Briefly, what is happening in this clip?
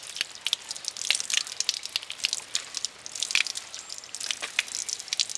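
Water from an outdoor tap running and splashing over a large fish as it is rinsed by hand, with irregular spattering and dripping.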